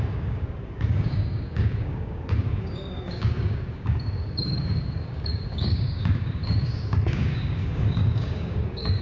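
Pickup basketball on a hardwood gym floor: the ball bouncing again and again, and sneakers squeaking in many short, high chirps as players cut and stop, over a steady low rumble of the large gym.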